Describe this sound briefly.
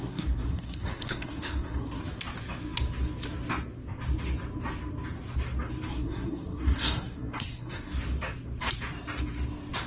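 Click-type torque wrench being set and ratcheted onto a connecting-rod bolt: scattered metallic clicks and taps.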